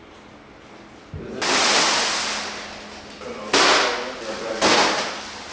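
A loud noisy swell rises and fades, then a series of loud, sharp bangs about once a second, each ringing off briefly.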